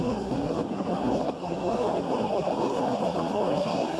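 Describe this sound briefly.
Union Pacific manifest freight train rolling past, with a steady, continuous noise of steel wheels running on the rails.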